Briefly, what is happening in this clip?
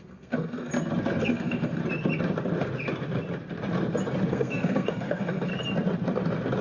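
The casters of a heavy RCA TR-70B quadruplex recorder cabinet rolling over concrete, a continuous rattle of wheels and cabinet with small squeaks.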